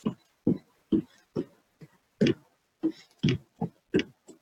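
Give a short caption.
Feet landing on wooden deck boards while running in place with heel kicks.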